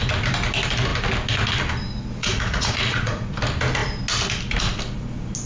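Typing on a computer keyboard: a quick, uneven run of keystrokes that stops about four and a half seconds in.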